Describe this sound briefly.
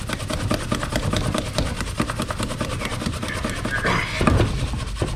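Microfibre scrubbing disc rubbed hard and fast round the inside of a small stainless steel pot, a steady rapid scratching rub, working at burnt-on pasta stuck to the bottom.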